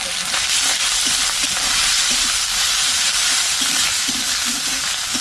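Food sizzling steadily in hot oil in a black wok (kadai), stirred with a metal spatula that scrapes around the pan.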